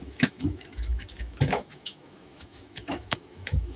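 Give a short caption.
Handling noise: scattered soft knocks, taps and rustles at irregular intervals as plush toys and puppets are picked up and set down.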